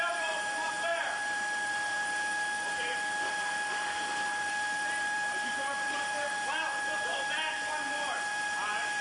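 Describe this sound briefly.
Loud, steady hiss and roar of running aircraft machinery inside a cargo hold.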